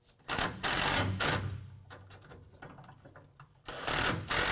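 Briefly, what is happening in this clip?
Cordless impact wrench running in short bursts as it drives flange nuts tight onto carriage bolts.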